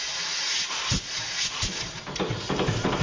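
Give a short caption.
Old marine engine being started on compressed air: a loud hiss of starting air with a few irregular knocks.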